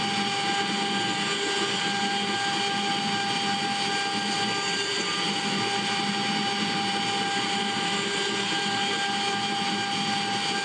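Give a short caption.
CNC wood router spindle running at high speed with a constant whine while its fine engraving bit carves a wooden relief.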